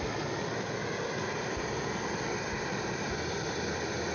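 Hand-held propane burner torch blasting its flame into a kettle grill full of charcoal to light it: a loud, steady rushing hiss, with a few short low knocks.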